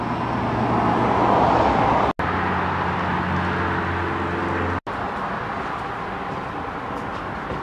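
Steady low engine-like hum with outdoor traffic noise. It cuts out abruptly twice, briefly, about two and a half and five seconds in.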